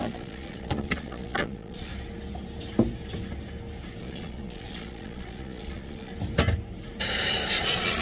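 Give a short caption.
Rubber hoses knocking and rubbing as they are handled on a wooden jig, over a steady factory hum.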